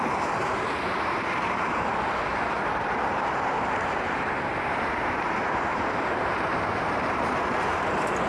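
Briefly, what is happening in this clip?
Twin Rolls-Royce Trent 772B turbofans of an Airbus A330 MRTT tanker running at taxi power.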